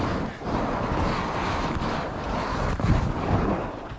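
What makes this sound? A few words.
skis on snow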